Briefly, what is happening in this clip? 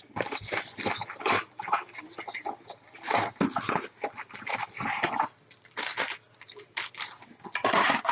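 Foil trading-card packs and plastic wrap crinkling and a cardboard box rustling in quick irregular bursts as packs are pulled out of a hobby box by hand.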